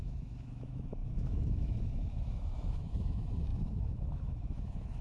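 Quad bike (ATV) engine running as the bike rides up and pulls in close: a low, uneven rumble that grows louder about a second in.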